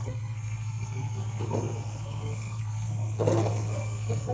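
JCB compact tracked excavator's diesel engine running steadily while its bucket pushes through brush, with scattered crackling and a louder crash of breaking brush a little after three seconds in.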